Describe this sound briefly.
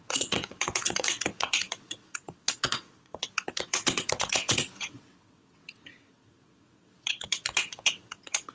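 Typing on a computer keyboard.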